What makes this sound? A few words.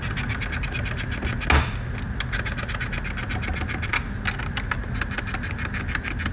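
ratchet wrench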